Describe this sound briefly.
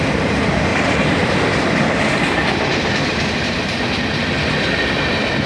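Norfolk Southern freight train's cars rolling past: a loud, steady rumble of steel wheels on the rails with clickety-clack from the rail joints.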